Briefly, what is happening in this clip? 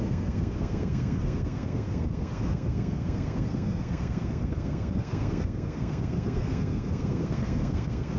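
Steady wind rush and road rumble from a car driving at highway speed, with wind buffeting the microphone.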